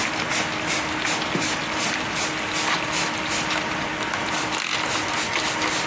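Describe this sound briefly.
Acid wash being sprayed from a hand sprayer onto a steel sculpture: a long run of short, evenly repeated spritzes.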